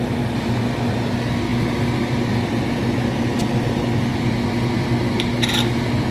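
Steady low hum of a motor-driven kitchen appliance, with a short clatter about five seconds in.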